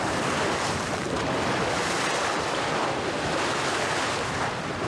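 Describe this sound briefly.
Power-station cooling-water outfall boiling up at the river surface: steady rushing and splashing of water churned by the air pumped out with it, rising and falling irregularly in strength.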